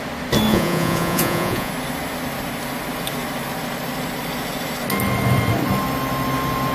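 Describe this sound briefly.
Stepper motors of a homemade CNC table driving its axes, their current dialed in on Pololu drivers.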